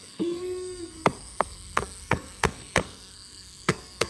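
About eight sharp taps, mostly about three a second with a short pause near the end, over the faint steady whine of electric hair clippers. A short hummed tone comes just before the taps begin.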